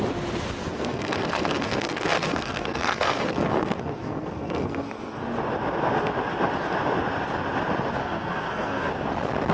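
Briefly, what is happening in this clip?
Category 3 hurricane winds and driving rain, a continuous noise with heavy wind buffeting on the microphone.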